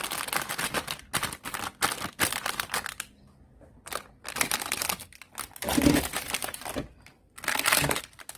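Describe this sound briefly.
Plastic ice-pop wrappers crinkling in irregular bursts as the packets are handled and shifted on a tray, with short pauses between handlings.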